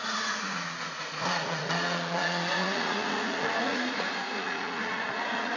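Rally car passing at speed on a special stage, its engine revving hard and rising and falling in pitch, loudest as it goes by.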